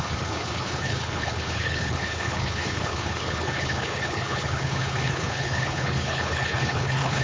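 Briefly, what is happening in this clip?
Diesel locomotives of a BNSF freight train running steadily, a low drone, with a faint high whine over it for most of the stretch.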